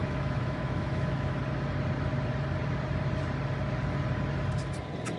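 Steady mechanical hum and rush of a running machine, which dies away about four and a half seconds in; a few light clicks follow near the end.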